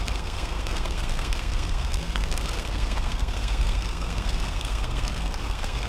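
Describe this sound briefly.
2010 Toyota Camry driving at highway speed on a wet road, heard inside the cabin: a steady low road rumble with the hiss of tyres on wet pavement and rain spattering on the windshield.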